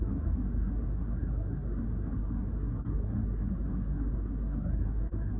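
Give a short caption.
Steady low rumble of a car's cabin, the idling engine and ventilation heard from inside the car.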